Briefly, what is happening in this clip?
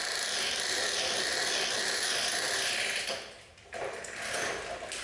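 Plastic wheels of a large toy dump truck rolling and rattling across a tiled floor as it is pushed: a steady grinding rattle.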